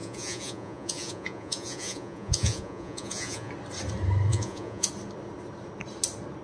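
Y-shaped vegetable peeler scraping the skin off a sweet potato in a dozen or so short, quick, irregularly spaced strokes.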